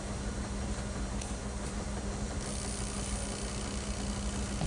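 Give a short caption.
Steady mechanical hum of rows of laundromat washing machines running.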